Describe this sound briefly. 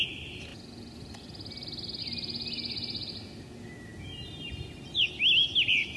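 Wild songbirds singing: three loud, fast trilled phrases stand out.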